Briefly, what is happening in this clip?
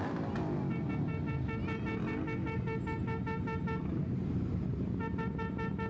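A procession of motorcycles riding slowly past, engines running and revving up and down.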